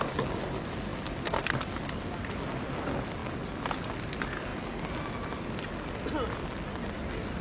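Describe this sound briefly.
Wind buffeting the microphone as a steady low rumble, with a few scattered short ticks.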